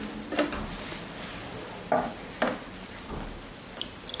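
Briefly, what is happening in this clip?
Glassware clinking.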